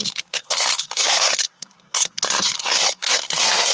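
Clear plastic packaging crinkling in short, irregular bouts as it is handled and pulled at.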